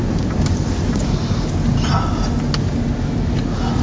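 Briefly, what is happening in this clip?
Car engine and tyre noise heard from inside the cabin while driving: a steady low drone with a few faint light knocks.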